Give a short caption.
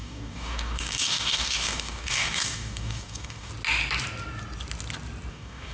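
Clear slime packed with small beads being squeezed and stretched by hand, giving several bursts of crackling and popping clicks with quiet stretches between.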